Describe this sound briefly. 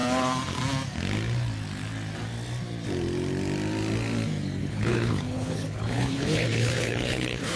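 A 65cc youth dirt bike's engine revving up and down as it is ridden round a dirt track, its pitch climbing and dropping again and again with the throttle and gear changes.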